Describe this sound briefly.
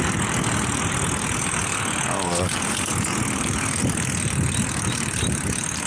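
Wind rumbling on a phone microphone, with tyre and road noise from a bicycle being ridden over pavement.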